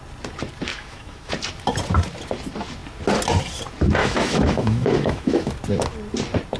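Scattered light knocks and clicks, busiest around the middle, with a few brief low voice sounds.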